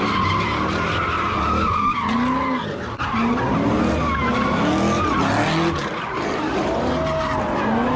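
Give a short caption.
Cars doing donuts: engines revving up and down over and over, with a continuous wavering tyre squeal.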